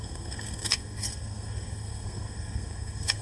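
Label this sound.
scissors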